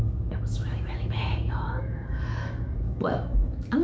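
A pause in talk: a woman breathes softly, then makes a short vocal sound about three seconds in, over a low steady hum.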